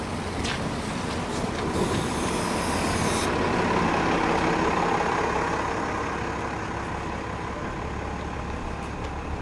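City transit bus driving past close by, its engine noise swelling and then easing off. About two seconds in, a short hiss of air from its brakes cuts off sharply.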